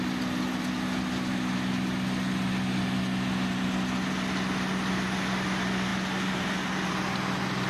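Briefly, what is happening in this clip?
New Holland 8070 tracked combine harvester running steadily while cutting rice: a constant diesel engine drone with an even rushing noise from the working machinery over it, growing a little louder as it comes closer.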